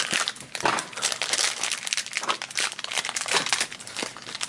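Crinkly plastic wrapper from a small toy blind pack being pulled open and unwrapped by hand, after the little cardboard box is opened: a run of quick crackles and rustles.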